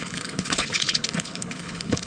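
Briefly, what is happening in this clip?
Gloved hands and a plastic spreader card rubbing and scraping over peel ply fabric laid on wet epoxy and fiberglass.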